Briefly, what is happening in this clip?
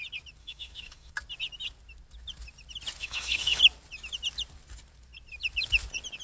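A group of young chicks peeping constantly in quick runs of short high chirps.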